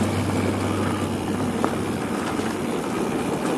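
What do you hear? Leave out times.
Mountain bike descending a dirt forest trail: tyres rolling over the dirt and wind rushing past the microphone make a steady noise, with a few small rattles from the bike.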